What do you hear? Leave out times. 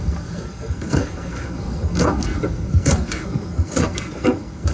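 Kitchen knife chopping green onions on a wooden board.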